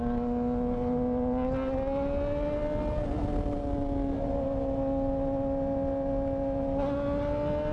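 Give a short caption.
A 2019 Yamaha R6's 599 cc inline-four engine running through an Austin Racing aftermarket exhaust while riding at a steady speed. The engine note climbs and dips slightly several times as the throttle is eased on and off, over steady wind rush.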